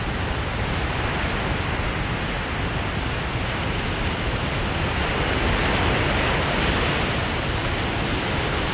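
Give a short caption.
Ocean surf breaking on a sandy beach.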